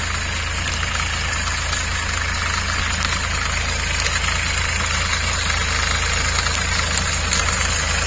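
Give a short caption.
Massey Ferguson 7250 DI tractor's three-cylinder diesel engine running steadily, driving a round straw baler as it picks up paddy straw, with the baler's machinery adding a steady mechanical rattle.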